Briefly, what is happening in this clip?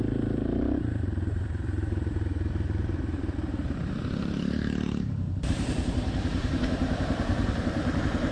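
Yamaha Serow 250's air-cooled single-cylinder engine running through an FMF Powercore 4 aftermarket exhaust, heard from the rider's seat.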